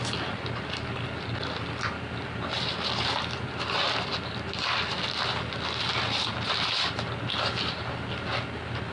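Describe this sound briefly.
Close-up chewing and biting of a falafel wrap, in a few bouts of short noisy bursts.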